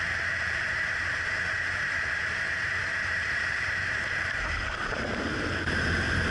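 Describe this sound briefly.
Ultralight trike's engine and propeller droning steadily in flight, with wind rushing past.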